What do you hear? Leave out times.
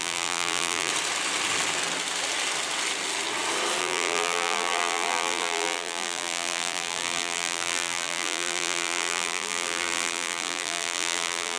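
Many demolition derby car engines revving together in a dense wall of engine noise, their pitch rising and falling, with a few sharp bangs of cars colliding.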